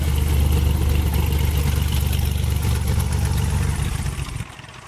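A V-tail Beechcraft Bonanza's flat-six piston engine and propeller running at low taxi power close by: a loud low rumble with a fast, even pulsing from the propeller. It falls away abruptly near the end.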